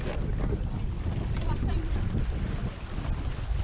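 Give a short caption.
Wind buffeting the onboard camera's microphone aboard an F18 racing catamaran under sail: a steady low rumble with the wash of water along the hulls.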